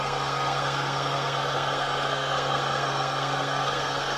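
Electric heat gun running steadily, a constant rush of blown air over a low motor hum, as it heats vinyl wrap film so the film takes the shape of the stock.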